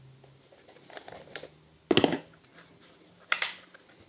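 Clicks and handling noise from a Canon EOS R8 mirrorless camera as it is switched on and its retracted RF 24-50 kit lens is twisted out so it can work. There are a few light clicks, then two short, louder scraping sounds about two and three and a half seconds in.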